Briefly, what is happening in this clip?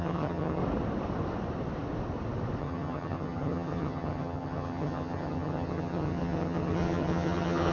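Sea waves breaking over and surging between rocks on a rocky shore.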